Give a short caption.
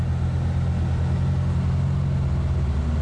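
Off-road vehicle's engine running at low, steady revs as it crawls up steep slickrock, a low drone heard from inside the cabin.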